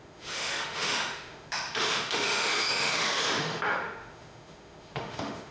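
Cordless drill driving screws into the maple wood of an Adirondack chair: a short run about half a second in, then a louder run of about two seconds.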